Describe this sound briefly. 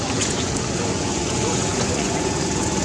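Boat engine running steadily, a constant low drone on the river.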